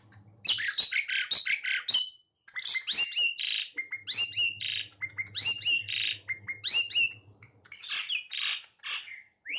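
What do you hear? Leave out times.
Asian pied starling singing.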